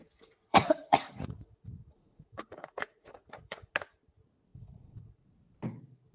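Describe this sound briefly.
A person coughing.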